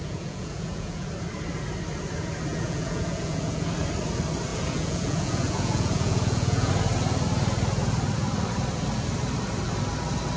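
Low, steady engine rumble that swells to its loudest about six and a half seconds in and then eases off.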